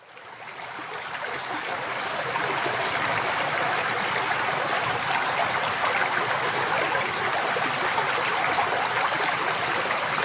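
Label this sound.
stream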